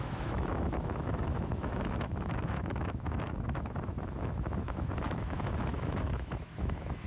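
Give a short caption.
Loud wind buffeting the microphone from riding pillion on a moving motorbike taxi. The rumble rises and falls unevenly, with road and scooter traffic noise mixed in underneath.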